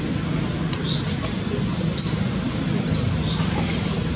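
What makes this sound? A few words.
bird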